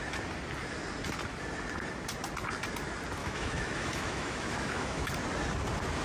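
Hiking footsteps on a rocky dirt trail: irregular sharp clicks and scuffs, clustered about two seconds in, over a steady hiss of wind.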